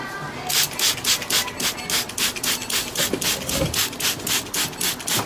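A grooming brush stroked quickly through a cat's coat: even scraping strokes, about four or five a second, starting about half a second in and stopping just before the end.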